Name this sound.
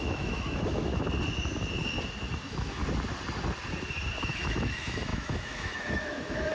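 train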